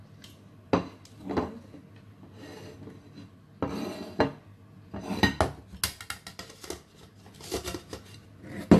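A ceramic plate and an aluminium steamer pan knocking and clattering against each other and the tabletop while the plate is laid over the pan to turn out a steamed cake. The knocks are separate and sharp, and the loudest comes near the end.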